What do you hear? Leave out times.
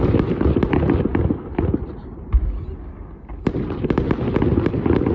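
Aerial fireworks bursting in rapid volleys of sharp bangs and dense crackling.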